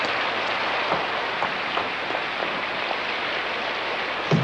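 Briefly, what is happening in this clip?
Steady heavy rain pouring down, an even hiss throughout.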